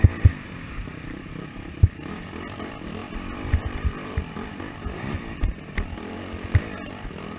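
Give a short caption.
AJP SPR 310 enduro bike's single-cylinder four-stroke engine running under load along a bumpy trail, heard from the bike with wind and jolts thumping on the microphone.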